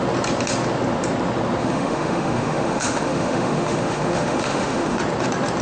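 Screwdriver driving small screws to fasten an SSD into a laptop's metal drive bracket: a handful of light metallic clicks and ticks, the sharpest about three seconds in, over faint steady hiss.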